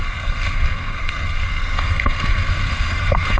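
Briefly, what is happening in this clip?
Mountain bike descending a dirt forest trail at speed: wind buffeting the camera microphone, tyres rolling over the dirt, and the bike rattling and clicking over the bumps.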